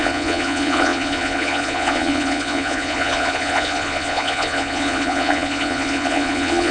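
Pond fountain jet spraying and splashing, a steady rush of falling water, with a steady hum underneath whose pitch steps between two close notes a few times.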